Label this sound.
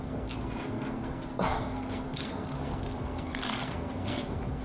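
chewing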